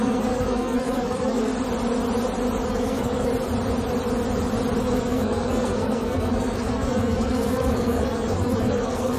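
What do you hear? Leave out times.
Many honey bees buzzing at a hive entrance, a steady, loud hum of wingbeats.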